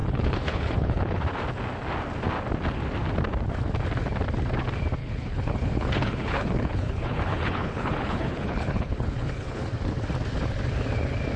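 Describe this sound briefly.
Kawasaki Versys 650 parallel-twin engine running steadily under way on a gravel road, mixed with heavy wind noise buffeting the microphone.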